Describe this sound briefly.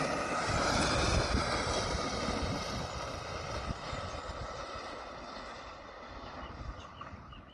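Electric Bambino kart motor whining as the kart drives past, its pitch rising and falling with speed.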